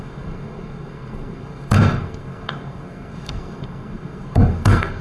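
Metal chisel tapping wooden glue blocks off a glued-up shelf: three sharp knocks, one about one and a half seconds in and two in quick succession near the end.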